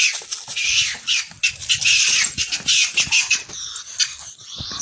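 A ferret screeching in rapid, harsh, high-pitched bursts, the defensive cry of a ferret fighting back against a German shepherd, with sharp scuffling clicks among them.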